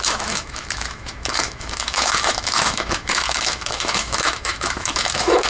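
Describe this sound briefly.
Baseball card pack wrapper crinkling and tearing as it is ripped open by hand, in irregular crackles.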